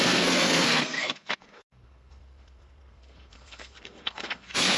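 Stanley SXPW22E electric pressure washer running, its water jet spraying with a steady hiss over a motor hum. It cuts out about a second in, leaving a few clicks, and starts again about four and a half seconds in.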